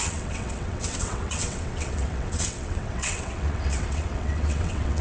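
Plastic trigger-spray head of a homemade bottle water gun being squeezed again and again: a string of irregular sharp clicks with short spurts of spray.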